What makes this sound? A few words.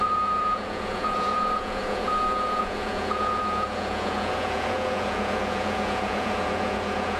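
reversing alarm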